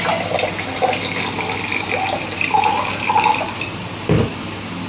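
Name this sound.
liquid pouring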